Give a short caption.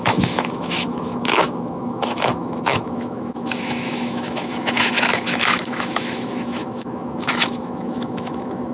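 A cardboard mailer being opened and unpacked.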